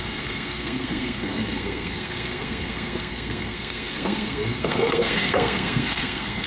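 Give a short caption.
Oysters sizzling in a hot frying pan over a gas flame.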